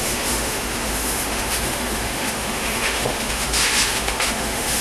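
Paper rustling and brushing as the pages of a large photobook are handled and turned, a few soft rustles about two and a half to three and a half seconds in, over a steady low hum.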